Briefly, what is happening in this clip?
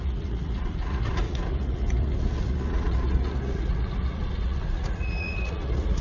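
Steady low rumbling outdoor noise with a fluctuating haze over it and no distinct events.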